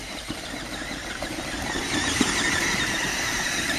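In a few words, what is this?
RC car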